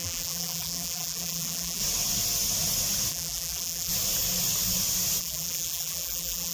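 Taro root (arbi) pieces in hot ghee in a wok, giving a steady sizzle, fried through and ready to come out of the oil.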